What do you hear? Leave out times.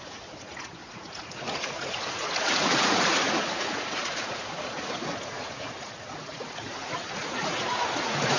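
Small waves washing onto a pebble and rock shore.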